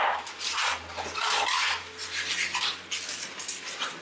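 A 260 latex modelling balloon squeaking and rubbing in the hands as it is twisted into small pinch twists, in a string of short, irregular squeaks.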